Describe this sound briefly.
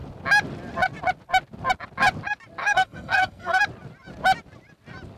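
Geese honking.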